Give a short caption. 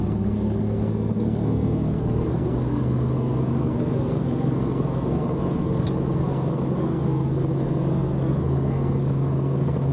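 Helicopter engine and rotor heard from inside the cabin, winding up.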